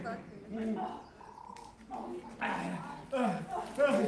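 A man's wordless vocal noises: spluttering through a mouthful of water and excited cries that swoop up and down in pitch, in short bursts.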